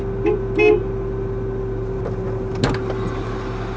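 Car engine idling, heard inside the cabin as a steady low hum with a level tone. Two short pitched sounds come about a second in, the second one loud, and a single sharp click sounds near the three-second mark.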